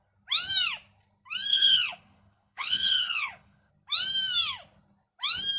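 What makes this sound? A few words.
kitten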